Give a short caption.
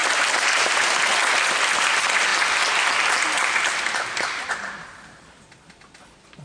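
Audience applauding.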